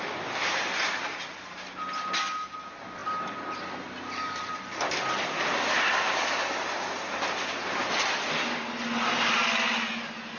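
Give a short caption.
Hydraulic excavator demolishing a storefront awning: its engine runs while wood and metal break and debris crashes down in several loud bursts.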